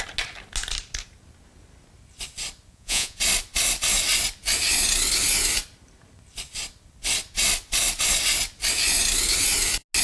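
Aerosol can of PME gold luster spray hissing in a run of short bursts, then in longer sprays of a second or more near the middle and the end.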